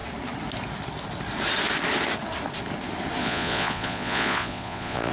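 Footsteps crunching through snow: a few short, irregular crunching stretches with small clicks between them.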